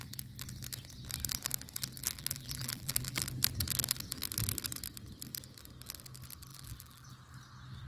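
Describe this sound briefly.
Dense crackling and ticking of grain dry-roasting and being stirred by hand in a large steel pan over a wood fire.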